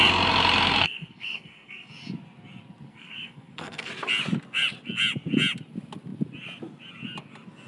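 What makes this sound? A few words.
tractor engine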